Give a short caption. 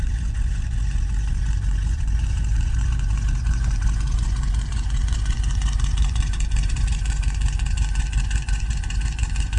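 A 1978 Ford Econoline 150 camper van's engine running steadily at idle.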